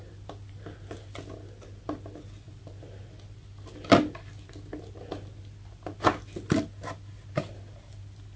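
Clear plastic deli cups and lids and metal tweezers being handled: scattered light clicks and taps, with a sharper tap about four seconds in and a few more near the end.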